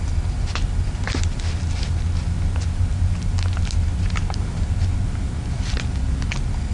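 Paper and plastic wrapping of a firecracker brick crinkling and clicking in scattered sharp bits as it is handled, over a low steady hum.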